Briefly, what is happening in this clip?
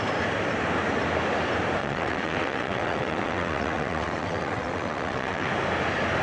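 Distant KiHa 48 diesel railcar train approaching along the line.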